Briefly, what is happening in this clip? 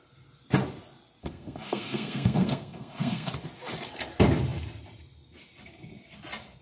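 Knocking, clattering and scraping of parts being handled during a washing-machine suspension repair.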